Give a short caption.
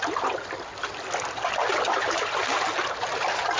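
Small waves lapping against the hull of a wooden rowing boat: faint, soft splashes and gurgles that come and go in uneven swells.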